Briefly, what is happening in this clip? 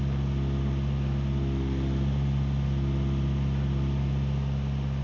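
Kubota KX057-4 mini excavator's four-cylinder diesel engine running steadily while the boom, arm and bucket are worked, with a higher hydraulic tone that comes and goes as the controls are moved.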